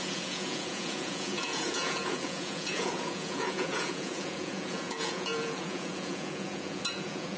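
Onions and ginger-garlic paste frying in oil in a metal pot, sizzling steadily, with a spoon stirring and now and then clicking and scraping against the pot.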